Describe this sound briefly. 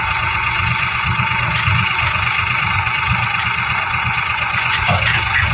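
Sonalika DI 750 RX tractor's diesel engine running steadily while it drives the hydraulic tipper lifting a loaded soil trolley.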